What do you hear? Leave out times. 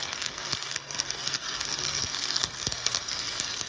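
Stick welding arc burning a 7018 electrode on a vertical-up weld: a steady crackle and sizzle dotted with frequent sharp pops. The arc is held short and tight, which keeps the spatter down.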